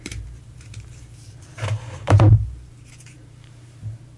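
Lid being pulled off a small gravy cup by hand close to the microphone: a few light clicks, then a sharp crackle with a thud about two and a half seconds in as the lid comes free.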